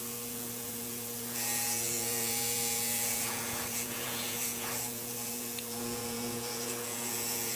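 Bench grinder motor running with a steady electric hum. From about a second in, a thin metal rod is pressed against the spinning wire wheel, adding a scratchy brushing hiss that swells and eases as the rod is worked against it.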